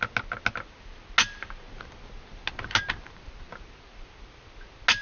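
Mechanical clicks from a sporterized Arisaka Type 30 carbine's action as it is handled. Light clicks come first, then three sharp clicks about one and a half to two seconds apart, the first and last with a brief ring after them.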